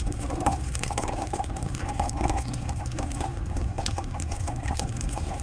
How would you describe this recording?
A constant rain is falling on La Rochelle this morning. Water is falling from a broken roofing.